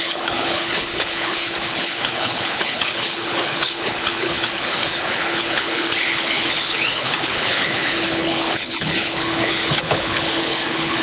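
Vacuum cleaner running steadily with a constant motor whine as its hose nozzle is worked over the floor under a stove, with a couple of brief knocks about nine seconds in.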